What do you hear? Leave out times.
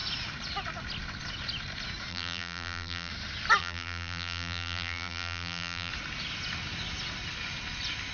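Outdoor pond ambience of ducks and small birds calling, many short chirps against a low steady background.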